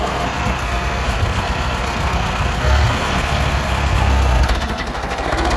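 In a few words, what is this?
tractor engine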